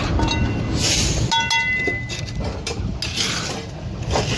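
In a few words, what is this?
concrete mixer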